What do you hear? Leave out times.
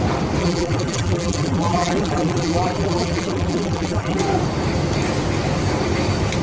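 Steady background rumble of vehicle traffic, with faint distant voices and a few light sharp clicks.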